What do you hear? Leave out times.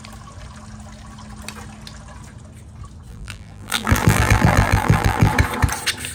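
Honda G300 engine being rope-started.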